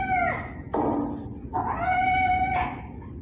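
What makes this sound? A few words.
cat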